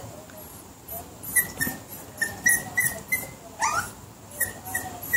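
Small puppy whimpering faintly: a string of short high-pitched whines, about two or three a second, with one longer rising whine about three and a half seconds in.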